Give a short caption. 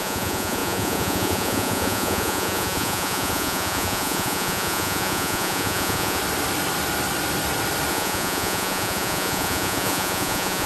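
Gantry-type automatic car wash machine spraying water over a car.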